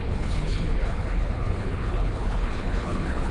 Walking in the subway station, Binaural recording, Zoom H6+ Soundman OKM II